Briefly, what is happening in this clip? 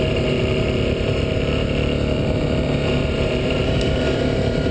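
Yamaha Grizzly 700 ATV's single-cylinder engine running steadily under way on a dirt track.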